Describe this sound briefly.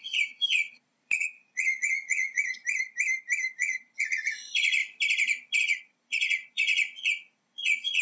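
Northern mockingbird singing: short phrases of rapid chirps, each phrase repeated several times before the next, with brief gaps between them.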